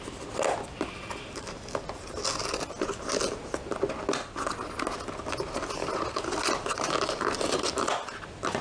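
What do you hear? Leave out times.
Cardboard and paper packaging being opened by hand: rustling, crinkling and tearing of the box and its cardboard insert, broken by irregular sharp clicks and taps.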